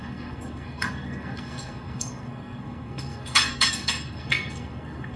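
Metal fork clinking and scraping against a plate while eating, with a cluster of sharp clinks about three seconds in, over a low steady hum.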